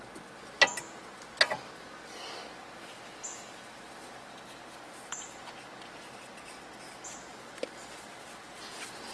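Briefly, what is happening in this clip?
Sharp metal clicks and a burst of clatter and scraping as a rear disc brake caliper is handled and seated over new pads and rotor.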